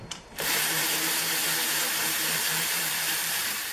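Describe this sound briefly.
Pneumatic air ratchet running in a short burst.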